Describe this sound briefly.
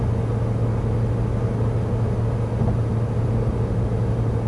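Car cruising at a steady speed, heard from inside the cabin: a steady low drone of engine and tyre noise.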